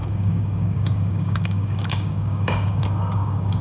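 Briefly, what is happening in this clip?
A hand smearing and pressing thick, wet masala paste onto king fish steaks in a bowl: soft squelching and smearing with a few sharp clicks. A steady low hum runs underneath.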